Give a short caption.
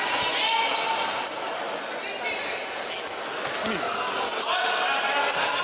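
Basketball game in a sports hall: the ball bouncing, sneakers squeaking on the court in many short high squeals, and players and spectators calling out.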